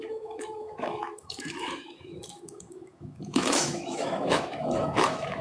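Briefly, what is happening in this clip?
Close-miked eating of ramen noodles: wet slurping and chewing, with many sharp clicks of a fork against the plate.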